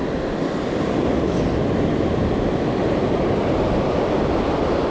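A steady rush of surf washing onto the beach, mixed with wind buffeting the microphone.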